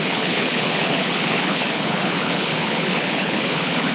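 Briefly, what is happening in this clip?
Waterfall plunging into a rock pool, a steady loud rush of water.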